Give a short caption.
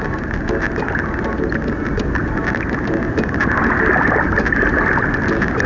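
Steady low rushing noise of water and air at the shoreline, with frequent small clicks and taps from a handheld camera being moved close around a sea star.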